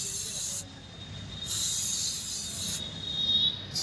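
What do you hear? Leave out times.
Aerosol spray can with a straw nozzle spraying cleaner into an engine block's cylinder bores.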